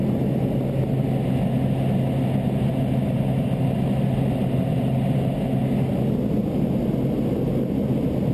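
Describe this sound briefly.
Steady drone of a jump plane's engine and propeller, heard inside the cabin during the climb.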